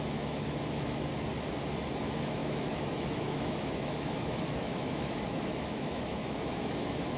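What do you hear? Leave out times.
Thruster T600N microlight's engine and propeller running steadily in flight.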